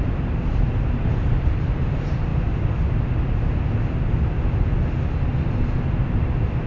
DIA:, Beacon, NY, Verenigde Staten - Windy alley
Zoom H4n Pro